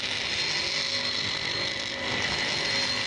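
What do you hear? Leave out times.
Handheld high-speed rotary grinder with a carbide burr cutting into a port of an aluminium motorcycle cylinder head (porting, enlarging the port). It is a steady high whine with a grinding rasp that starts abruptly at full speed.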